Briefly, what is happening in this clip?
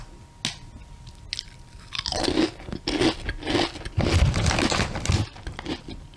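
Close-miked crunching and chewing of a crunchy watermelon churro snack, in separate bouts with quiet pauses between them.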